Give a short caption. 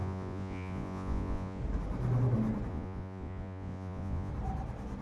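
Coloured pencil scratching faintly and steadily on paper as a drawing is shaded in.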